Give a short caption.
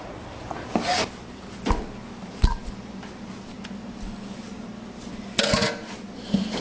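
Knife chopping on a cutting board.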